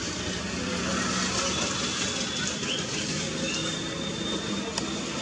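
Steady low rumble of motor-vehicle traffic, with a faint high chirp or two.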